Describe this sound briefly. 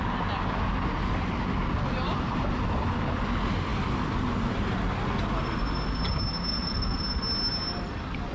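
City street ambience: road traffic running steadily alongside.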